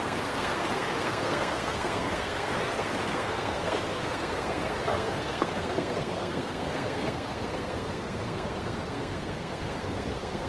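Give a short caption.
Shallow mountain stream rushing steadily over rocks.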